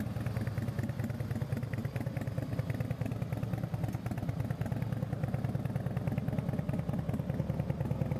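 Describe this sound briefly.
A 2006 Harley-Davidson Screamin Eagle Fat Boy CVO's 103 cubic-inch Twin Cam V-twin idling steadily through its chrome Vance & Hines Big Radius exhaust.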